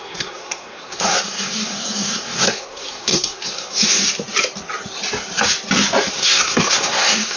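Cardboard box being opened by hand, starting about half a second in: the flaps scrape and rustle, with several sharp knocks and clicks.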